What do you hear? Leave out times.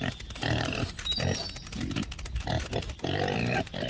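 Pigs grunting, a rapid, irregular string of short grunts one after another.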